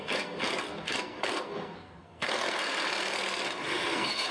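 A series of quick sharp clicks, then about halfway through a power drill starts suddenly and runs steadily, boring a bolt hole into the trailer, with a high wavering squeal from the bit near the end.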